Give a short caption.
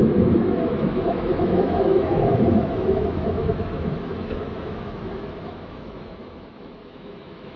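Road and tyre noise heard from inside a car.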